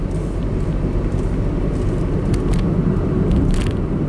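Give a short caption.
Cabin noise of a Honda N-One's turbocharged 660 cc three-cylinder kei car cruising at steady speed: a steady low engine and road rumble, with a few faint clicks.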